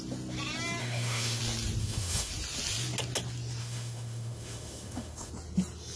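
Illyrian shepherd mother and her newborn puppies making nursing sounds: a long, low, steady hum-like moan that dips in pitch and breaks once for breath before going on, with a short high puppy squeal about half a second in. Two sharp clicks come close together about halfway through.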